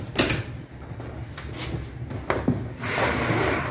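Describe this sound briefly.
Bungee cord being threaded and pulled through the deck fittings of a plastic kayak hull: scattered clicks and knocks of handling.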